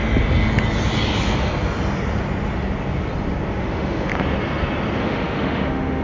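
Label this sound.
jet airliner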